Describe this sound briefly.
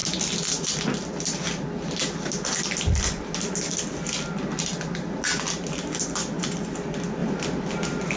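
Dense, irregular crackling and small clicks.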